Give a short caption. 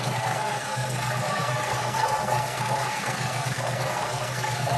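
Scroll saw running with a steady low hum, its reciprocating blade cutting through a wooden board.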